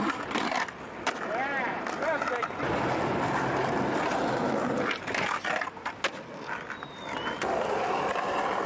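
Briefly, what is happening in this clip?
Skateboard wheels rolling on concrete and asphalt, broken by sharp clacks of the board popping and slapping down as tricks are landed. The sound changes abruptly several times.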